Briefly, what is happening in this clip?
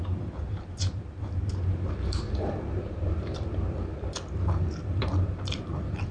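Close-up chewing and biting of sticky rice and spicy pork salad, with many small wet mouth clicks and crunches scattered throughout, over a steady low hum.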